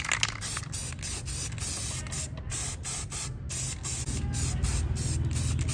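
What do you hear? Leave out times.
Aerosol spray paint can hissing in many short bursts as parts are spray-painted.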